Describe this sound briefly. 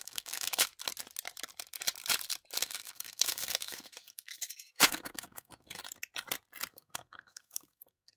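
A foil trading-card pack wrapper being torn open and crinkled by hand: dense, irregular crackling and rustling.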